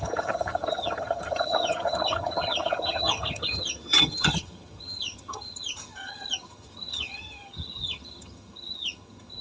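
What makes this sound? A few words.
bird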